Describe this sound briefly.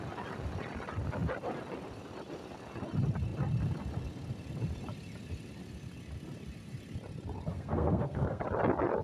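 Car driving on a wet road: engine and tyre noise that rises and falls unevenly.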